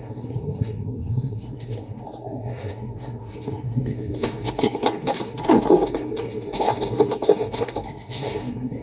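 Wet cast net being hauled and gathered on brick paving: the mesh rustles, and a dense run of sharp taps and clicks comes in the middle, loudest about five and a half seconds in, as the net's weighted edge knocks on the bricks.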